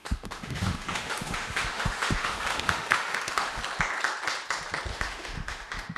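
Audience applauding, many people clapping at once; it starts at once and thins out near the end.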